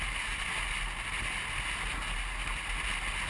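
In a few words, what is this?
wind noise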